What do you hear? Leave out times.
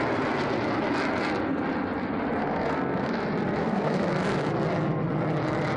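A Su-27 jet fighter's twin turbofan engines, loud and steady as it flies overhead, the pitch drifting slightly lower as it passes.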